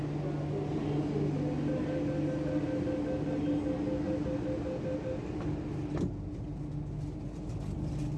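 Inside an MTR Kwun Tong Line Q-Train car at a platform: the door-closing warning beeps repeatedly for about three seconds over the train's steady hum. Then the doors shut with a knock a little past halfway, and the station noise becomes muffled.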